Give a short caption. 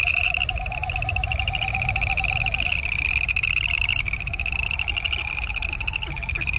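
A chorus of boreal chorus frogs.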